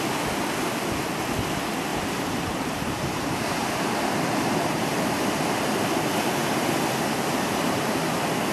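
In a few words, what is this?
ocean waves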